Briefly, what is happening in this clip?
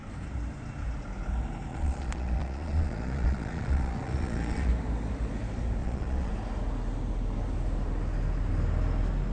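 Street traffic: cars driving past on the road.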